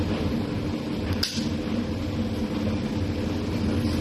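Steady machine hum with a low rushing noise, like a running fan or appliance, with a light click about one and a half seconds in and another near the end.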